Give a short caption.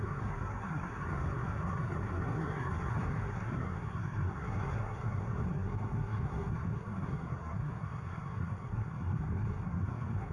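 Wind buffeting the microphone of a moving motor scooter, over the steady running of the scooter's engine, a Yamaha Mio i 125's small single-cylinder, and the surrounding traffic.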